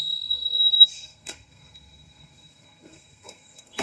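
Induction cooktop's newly replaced buzzer giving one loud, steady, high-pitched beep about a second long as the repaired board powers up, the sign that the buzzer now works. A few light clicks and a sharp knock near the end follow.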